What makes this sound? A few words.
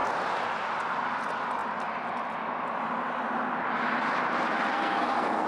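diesel locomotive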